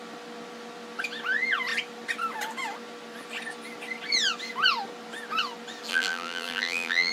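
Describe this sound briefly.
Baby squealing, with short high-pitched rising and falling cries that come in bursts.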